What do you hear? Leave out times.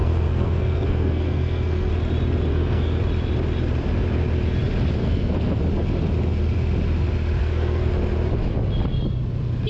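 TVS Jupiter scooter on the move: a steady engine hum under road and wind noise.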